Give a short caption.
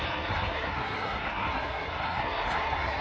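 Airbus A380's four jet engines running as the airliner taxis on the ground after landing.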